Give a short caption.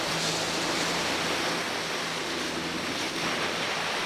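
Surf, boat wash and spray hissing steadily, with wind buffeting the microphone and the low hum of outboard motors on boats running through choppy water.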